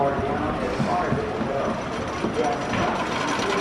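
Wooden roller coaster's train and track machinery making a continuous irregular clicking and rattling clatter.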